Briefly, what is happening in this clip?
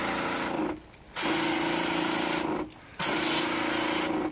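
Pressure washer spraying the outdoor heat-pump unit to wash dirt and film off its coil: a loud hiss of water with the pump's steady hum beneath, in about four bursts with short breaks as the trigger is released and squeezed again.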